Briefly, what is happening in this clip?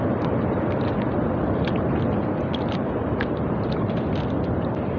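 Steady rushing noise of wind and sea water around a small wooden outrigger boat, with a few light clicks and knocks.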